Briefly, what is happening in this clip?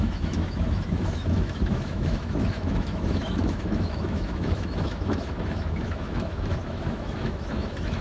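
Automatic tunnel car wash heard from inside the car's cabin: water spraying and running over the windows and body over a steady low rumble of the wash machinery, with scattered small patters.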